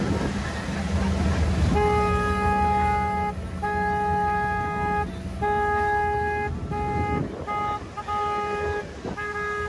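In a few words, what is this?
boat horn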